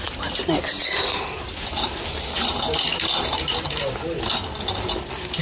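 Wire shopping cart rattling as it is pushed over a hard store floor, with a low rumble from its wheels and a few sharp clinks from the glassware riding in its basket.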